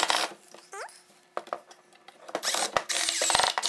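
Cordless drill driving a 2-inch wood screw through a pocket hole into a pine board, in two runs: a short burst at the start and a longer run from about two and a half seconds in until near the end. The motor's whine rises and falls with the trigger, over a rapid clicking.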